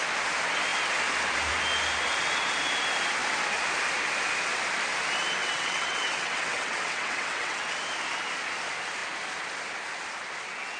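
Audience applause, with a few thin high whistles over it, slowly dying down toward the end.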